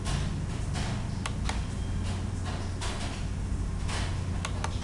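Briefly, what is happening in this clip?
Scattered computer mouse clicks over a steady low hum.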